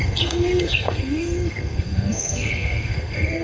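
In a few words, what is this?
bird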